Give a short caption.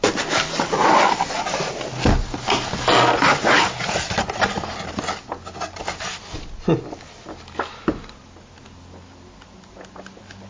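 A cardboard box being opened and unpacked by hand: cardboard flaps and paper rustling and rubbing, with a few knocks.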